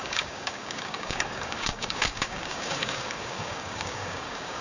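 A string of irregular, sharp airsoft gun cracks, about eight in all, the loudest pair about two seconds in.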